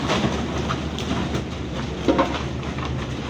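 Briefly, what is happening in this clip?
Large wet fish sliding and dropping off the back of a truck onto a heap of fish on wet pavement.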